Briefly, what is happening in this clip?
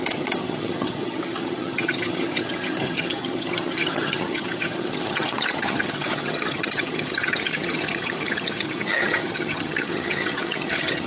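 Drinkwell pet water fountain running: a thin stream trickling and dripping from the spout into the bowl over the steady faint hum of its small pump, with scattered small drips and splashes.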